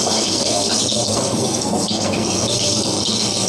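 Dried red chillies sizzling in hot oil in a wok: a steady high hiss with scattered small crackles.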